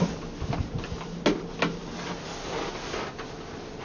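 Bauer elevator door mechanism working as the car opens at a landing: a few light clicks, then two sharp metallic clicks about a third of a second apart, roughly one and a half seconds in.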